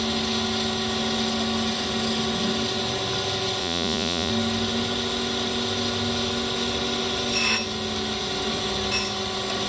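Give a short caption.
Brown & Sharpe Micromaster 618 surface grinder running, its grinding wheel taking a heavy cut on a workpiece: a steady hiss over the machine's hum, with a low drone that comes and goes.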